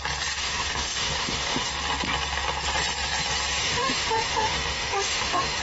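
Banana pieces deep-frying in a pot of hot oil: a faint, steady sizzle with small crackles.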